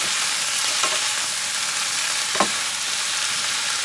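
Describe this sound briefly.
Diced vegetables sizzling in a frying pan as two wooden spatulas stir and toss them, with a steady hiss and scattered sharp knocks of wood on the pan.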